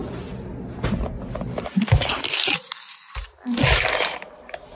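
Close handling noise: plastic crinkling and rustling with a few knocks, loudest about one and a half seconds in and again about three and a half seconds in.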